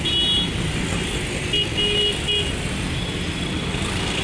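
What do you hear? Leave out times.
Steady city road traffic rumble.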